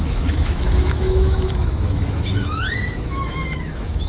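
Low rumble of a handheld phone being carried while walking, with several short squeaks that rise and glide in pitch during the last second and a half.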